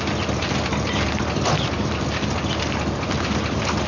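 A car door being opened and shut, with small clicks and a single thump nearly two seconds in, over a steady low hum.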